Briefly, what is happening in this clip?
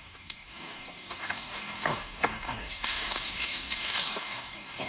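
Steady high-pitched chirring of crickets and other insects, broken by a few sharp knocks or clicks.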